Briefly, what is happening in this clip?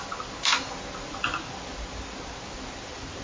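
A few separate computer keyboard key and mouse clicks over quiet room tone.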